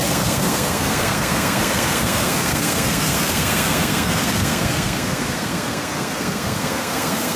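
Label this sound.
ocean waves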